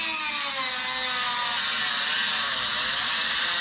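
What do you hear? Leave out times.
Power drill working at the door hinge bolts.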